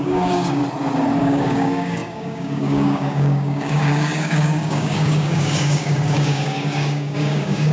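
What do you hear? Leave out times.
Several banger race cars' engines running and revving as they race around the track, the pitch rising and falling.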